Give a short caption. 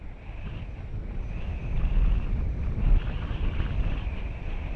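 Wind buffeting the camera's microphone while riding downhill, over the steady rough scrape and rumble of a snowboard on packed snow.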